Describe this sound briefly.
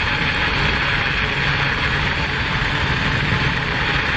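Six brushless motors and propellers of an F550 hexacopter buzzing in flight, heard from a camera on its frame, with a constant high whine on top.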